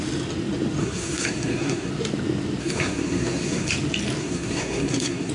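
Close-up mouth sounds of sipping a drink through a straw, swallowing and chewing, with scattered soft clicks over a low steady hum. One sharp click comes about three and a half seconds in.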